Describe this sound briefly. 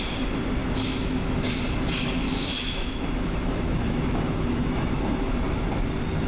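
Train moving along a station platform.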